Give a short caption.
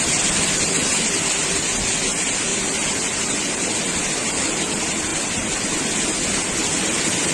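Surf breaking on a beach.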